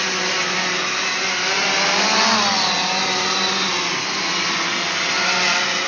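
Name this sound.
drone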